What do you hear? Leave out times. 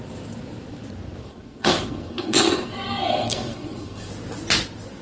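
Handling noise: a series of sharp clicks and knocks of objects being moved.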